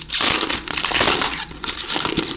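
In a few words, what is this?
card pack wrapper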